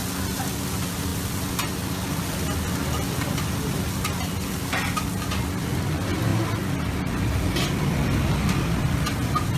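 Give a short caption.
Food sizzling as it is stir-fried in a wok over a gas burner, with a metal spatula and ladle scraping and clanking against the wok now and then. A steady low hum runs underneath.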